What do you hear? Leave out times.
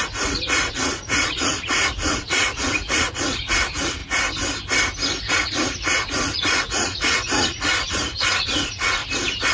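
Kundalini yoga breath of fire.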